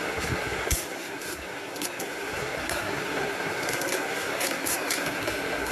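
Scissors snipping through stiff layers of glued A4 paper, trimming the edge of a paper photo frame: a run of irregular sharp snips, some close together and some a second or more apart, over a steady faint hiss.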